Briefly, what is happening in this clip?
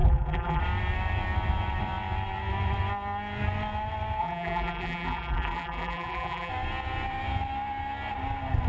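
Race car engine heard from inside the cabin at full throttle. Its pitch climbs as it pulls through each gear and drops at each shift and under braking, several times over.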